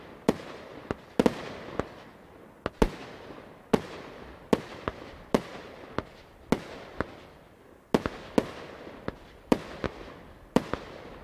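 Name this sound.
fireworks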